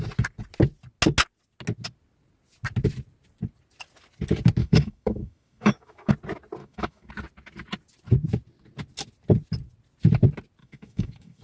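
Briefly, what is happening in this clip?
Car starter motor being taken apart by hand: irregular metallic clinks, clicks and knocks as its steel and aluminium parts are handled, pulled apart and set down.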